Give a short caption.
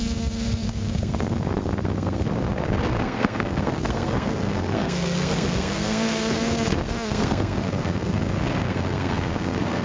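Hexacopter motors and propellers droning, heard from the camera mounted on the craft, with wind buffeting the microphone.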